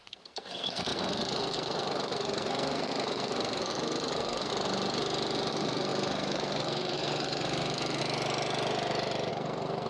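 Honda HRX217HYA lawn mower engine starting about half a second in and then running steadily at a constant speed. It is being started cold and run up to warm the oil before an oil change.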